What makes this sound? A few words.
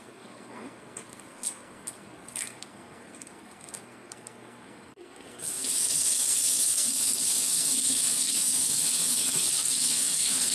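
kitchen tap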